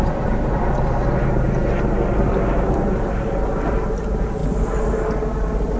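Small fishing boat's outboard motor running steadily while under way, over an even rush of wind and water noise.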